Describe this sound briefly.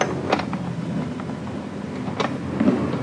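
A few light clicks as a new spark plug is threaded by hand into the cylinder head of a Honda EU22i generator.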